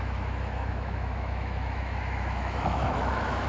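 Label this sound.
backhoe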